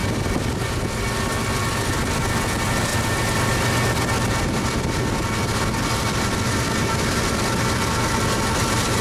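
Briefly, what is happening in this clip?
Rumble of a passing diesel freight train.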